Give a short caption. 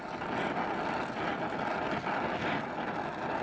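Brazing torch flame burning with a steady loud hiss as brass is built up on a cast-iron piston.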